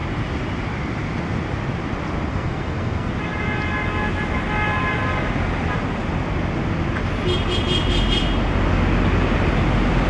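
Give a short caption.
Road traffic going by.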